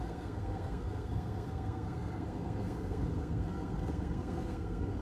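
Steady low mechanical hum with a few faint steady tones above it, unchanging throughout.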